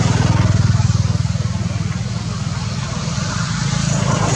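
A motor vehicle engine running off-screen: a steady low, rapidly pulsing hum, loudest about a second in and easing off a little after that.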